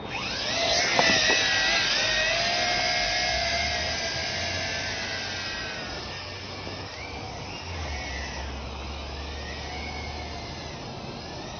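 Zoopa Mantis 600 toy-grade quadcopter taking off: its motors and propellers spin up with a rising whine, then settle into a steady high-pitched buzz that wavers with the throttle and fades slowly as it flies away.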